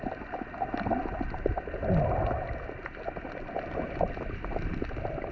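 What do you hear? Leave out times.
Underwater sound picked up by a GoPro.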